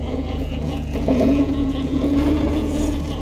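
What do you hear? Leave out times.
Axial SCX10 II rock crawler's Hobbywing Fusion 1200kv brushless motor whining at crawl speed.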